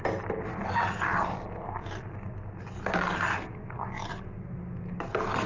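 Metal ladle stirring and scraping thick sweet rice-and-lentil chakkara pongal in a steel pressure cooker, mixing in ghee, in a few separate strokes over a low steady hum.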